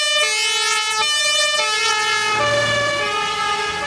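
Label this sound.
fire engine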